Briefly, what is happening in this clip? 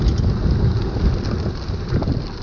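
Wind buffeting the microphone over the rumble of a mountain bike's tyres rolling on rough, cracked pavement, with scattered small rattles and clicks from the bike.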